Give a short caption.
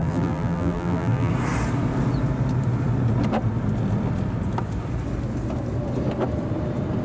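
Car driving on a wet road, heard from inside the cabin: a steady drone of engine and tyres.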